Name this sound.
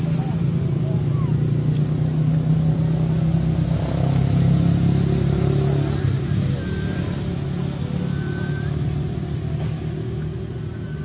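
engine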